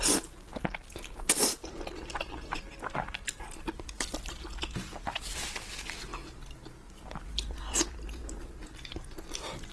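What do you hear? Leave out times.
Close-miked eating sounds.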